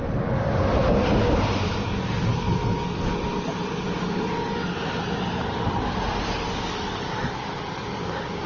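A vehicle driving past on a wet road: tyre hiss and engine noise swelling about a second or two in, then staying steady, mixed with heavy rain and wind on the microphone.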